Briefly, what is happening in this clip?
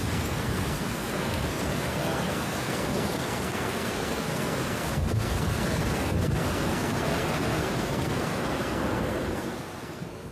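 Heavy rainstorm: a steady rush of downpour with repeated low rumbles of thunder.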